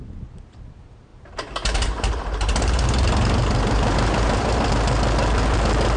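A light aircraft's piston engine hand-propped to a start on the first pull. After a quieter second and a half it fires a few ragged strokes, then catches and runs steadily and loudly at low throttle.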